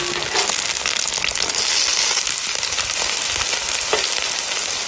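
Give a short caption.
Beef liver frying in hot oil, a dense sizzling hiss with constant crackles and pops.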